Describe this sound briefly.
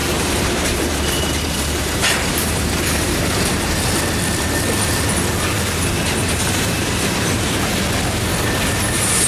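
Mixed freight train of tank cars, boxcars and covered hopper cars rolling past: a steady rumble of steel wheels on rail, with high-pitched wheel squeals coming and going.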